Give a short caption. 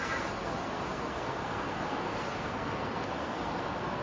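Steady low outdoor rumble and hiss of a waterfront.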